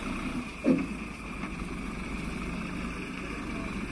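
Flatbed truck's diesel engine running as the truck drives slowly away on a dirt road, with a short loud sound about a second in that drops in pitch.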